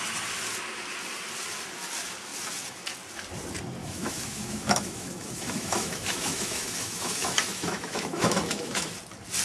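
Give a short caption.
Handling noise.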